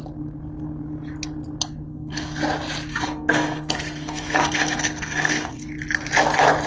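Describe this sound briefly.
Plastic instant-ramen packets crinkling and being handled, with several sharp knocks and thuds as things are set down on the counter.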